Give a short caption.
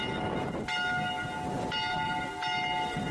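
Church bells ringing continuously, struck over and over in a steady rhythm, their several clanging tones sustaining between strikes.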